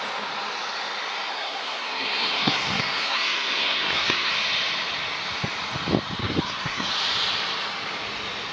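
Safety valve of NSWGR steam locomotive 5917 blowing off as a steady hiss while the engine stands: boiler pressure at its limit, with surplus steam dumped to the air. The hiss swells twice, and a few short low thumps come around the middle.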